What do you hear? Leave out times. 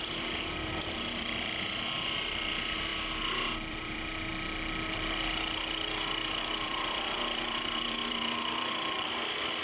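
Wood lathe running while a gouge cuts the spinning stem of a fir wood goblet: a steady motor hum under the hiss and scrape of the tool shaving the wood. The sound shifts abruptly a couple of times.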